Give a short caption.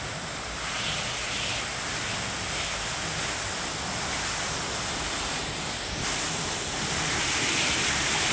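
Artificial indoor waterfall.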